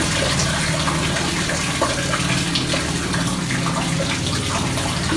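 Steady water splashing and trickling, with a low steady hum underneath.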